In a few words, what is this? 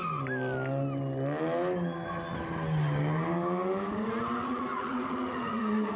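car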